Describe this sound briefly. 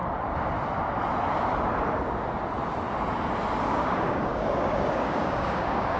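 Steady motorway traffic: heavy lorries and cars passing, their tyre and engine noise swelling and easing as each vehicle goes by.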